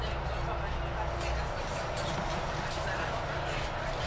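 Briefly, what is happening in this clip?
Inside a moving Mercedes-Benz Citaro city bus.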